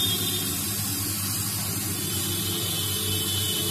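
SMD hot-air rework station blowing steadily onto a phone motherboard, a constant airy hiss over a low hum, while the solder under the audio IC is being heated so the chip can be lifted off.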